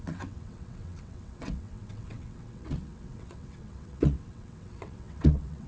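A deck of tarot cards being shuffled and handled by hand: soft, irregular clicks and taps of the cards, with two louder knocks in the second half, over a low steady hum.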